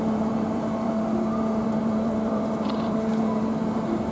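Amusement-park airplane tower ride turning: a steady mechanical hum holding a few fixed tones.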